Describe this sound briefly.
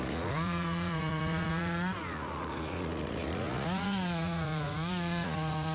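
Gas top-handle chainsaw cutting wood, revved to full throttle and bogging slightly under load in five bursts, dropping back to a steady idle in between.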